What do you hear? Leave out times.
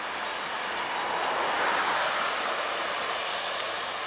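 Roadside traffic on an uphill highway: heavy trucks and other vehicles pass one after another, their engines running under load.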